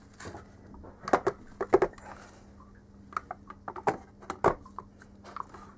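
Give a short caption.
Irregular knocks, clicks and scrapes as a heavy metal-cased 3 kW spindle motor is handled and seated in a laser-cut acrylic carriage, its casing bumping against the acrylic plates. The knocks come in small clusters.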